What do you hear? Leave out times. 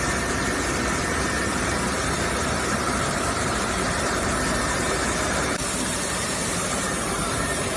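Medical blister-pack aluminium recycling machine running: steady, loud machinery noise from the crushing and separating line.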